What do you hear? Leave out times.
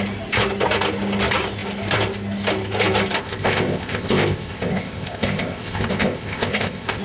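Front-loading washing machine tumbling a load of rubber balloons.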